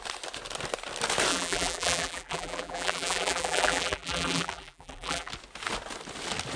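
Brown kraft paper wrapping being torn and crumpled off a parcel by hand: a loud, dense, irregular crackling rustle with a few brief lulls.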